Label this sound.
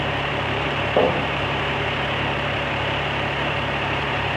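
truck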